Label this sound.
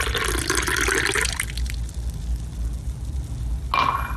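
pouring wine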